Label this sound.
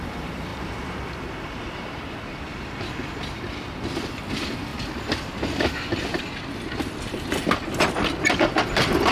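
tram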